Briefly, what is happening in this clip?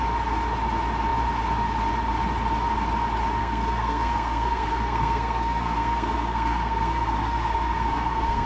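Samart Kaset Yont Giant sugarcane harvester running steadily while its elevator conveyor loads chopped cane into a truck: an even mechanical drone with a constant high whine over it.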